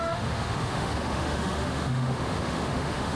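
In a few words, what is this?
passenger boat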